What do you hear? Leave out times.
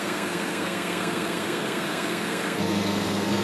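Wood-Mizer LT70 Super Wide bandsaw mill running steadily, its band blade sawing through a paulownia log.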